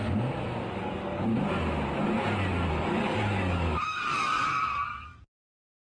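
Vehicle engine revving in repeated rising sweeps. A higher wavering tone joins about four seconds in, and the sound cuts off suddenly about a second later.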